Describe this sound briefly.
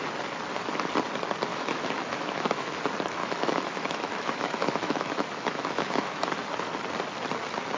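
Steady rain falling, a dense, even patter of many drops.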